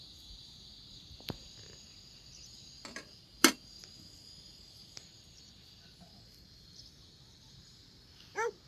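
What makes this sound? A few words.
dog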